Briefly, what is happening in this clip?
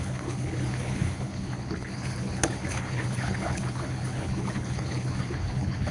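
A boat's motor running steadily, a low even hum, over the wash of sea water, with a few louder gusts of noise.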